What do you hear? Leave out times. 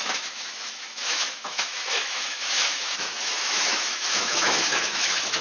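Kitchen tap running into a stainless steel sink, filling it to soak vegetables.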